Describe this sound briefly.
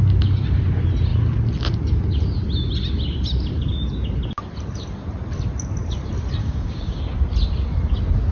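Outdoor ambience with a steady low rumble and small birds chirping now and then.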